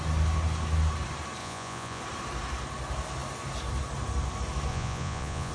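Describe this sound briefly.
Steady hiss of water spraying from a hose nozzle onto a gold recovery machine's hopper screen, washing sand down into it, over a faint steady hum from the machine's water system.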